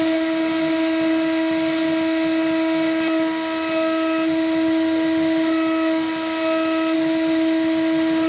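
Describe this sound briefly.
Milling machine's spindle and end mill cutting metal, running with a steady high-pitched whine.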